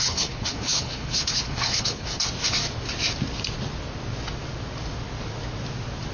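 Black felt-tip marker writing on paper: a quick run of short scratchy strokes that stops about three seconds in. A steady low hum runs underneath.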